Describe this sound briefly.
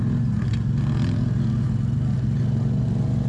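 ATV engine running steadily.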